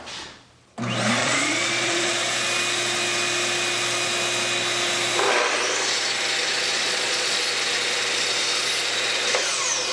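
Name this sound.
miter saw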